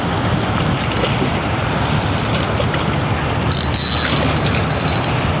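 Steady wind noise on the microphone, with a short buzz from a spinning reel about four seconds in as a hooked schoolie striped bass pulls drag.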